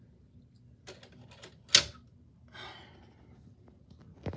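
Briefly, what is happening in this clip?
Scattered light clicks and knocks of a diecast model car being handled and set down on a wooden shelf.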